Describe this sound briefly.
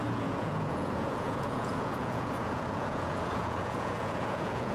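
Steady street traffic noise.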